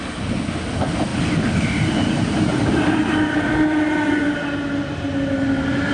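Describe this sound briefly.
Irish Rail DART 8100-class electric multiple unit running through the station at speed. Wheels rumble on the rails, and a whine slowly drops in pitch.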